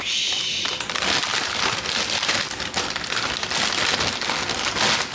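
A sheet of parchment or wax-type kitchen paper crinkling and rustling as it is handled, a continuous stream of small crackles.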